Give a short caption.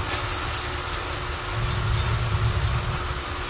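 Pork pieces frying in oil, a steady high sizzle.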